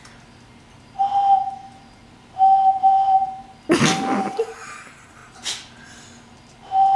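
A beer bottle blown across its mouth like a whistle, sounding four steady hooting notes all at the same pitch, each lasting half a second to a second. About three and a half seconds in, a loud sudden burst with a falling pitch breaks in over one of the notes.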